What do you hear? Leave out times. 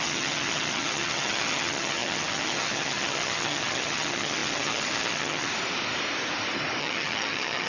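Floodwater pouring through a dam's open spillway gates and churning below: a loud, steady rush of water.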